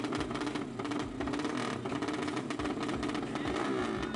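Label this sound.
motorcycle engine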